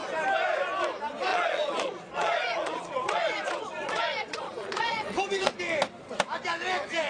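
Boxing crowd shouting and calling out over one another, many voices at once. A few sharp cracks come through between about four and six seconds in.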